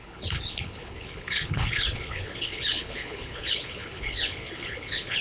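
Small birds chirping in short, high, scattered notes, with one sharp knock about two seconds in.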